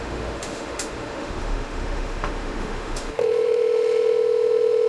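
A steady telephone line tone, as of a call ringing out, much louder for about the last two seconds, with a few faint clicks over a low rumble.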